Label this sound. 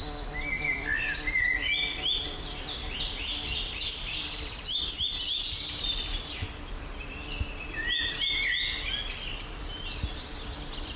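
bird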